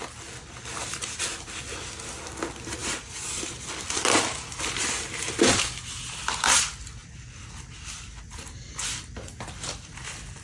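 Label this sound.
fabric tearing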